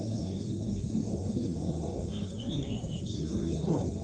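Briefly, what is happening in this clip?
Many short bird chirps and calls over a steady high insect drone, outdoors at dusk.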